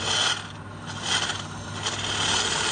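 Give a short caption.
Wood lathe turning a block of palm wood.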